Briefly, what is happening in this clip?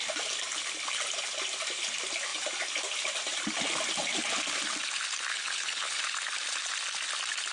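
Water from a garden hose pouring steadily into an enamel basin of quinces, splashing on the fruit.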